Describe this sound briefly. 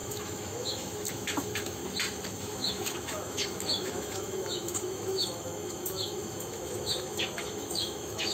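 Small birds chirping in many short calls over a steady high insect buzz, with scattered sharp clicks.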